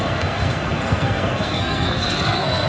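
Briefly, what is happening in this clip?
A basketball bouncing on the court, with irregular thuds during play and indistinct voices in the background.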